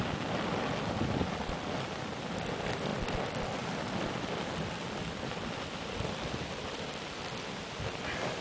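Flames burning over leather bootees: a steady rushing fire noise with fine crackling, and a few sharper clicks near the end.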